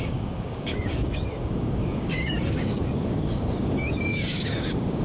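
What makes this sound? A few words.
gull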